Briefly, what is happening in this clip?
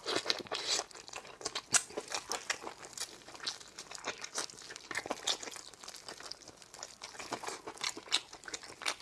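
Close-miked eating of spicy braised anglerfish: wet chewing and lip smacking with many short, crisp crunches at an irregular pace. The wet sounds of gloved hands tearing the saucy fish apart come through between bites.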